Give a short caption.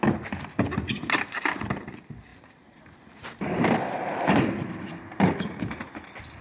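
Skateboard wheels rolling on concrete, broken by repeated sharp wooden clacks of the board's tail popping and the board landing.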